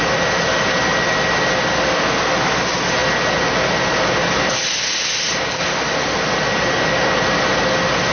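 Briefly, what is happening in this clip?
Tanaka 6 kW laser cutting machine running on 1/4-inch mild steel.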